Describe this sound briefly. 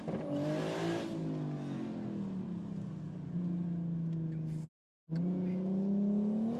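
BMW M140i's tuned turbocharged 3.0-litre B58 straight-six accelerating hard, heard inside the cabin. The engine note rises and drops back several times through gear changes, with bursts of hiss around the shifts.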